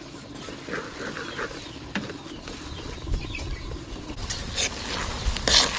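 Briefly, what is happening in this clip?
Cooking sounds: a utensil stirring and knocking in a pot, with many irregular sharp clicks and taps over a low sizzle.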